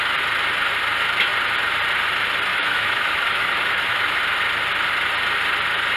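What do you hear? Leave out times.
An engine runs steadily at idle throughout.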